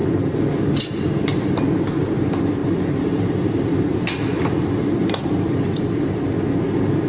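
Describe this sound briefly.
Power hammer striking a red-hot steel axe head between its dies in separate blows, over the machine's steady high-pitched hum.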